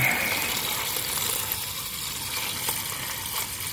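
Gasoline-diluted engine oil pouring in a steady stream from the crankcase drain hole of a Honda Valkyrie and splashing into a drain pan. The oil is thin with fuel, which the owner puts down probably to busted piston rings.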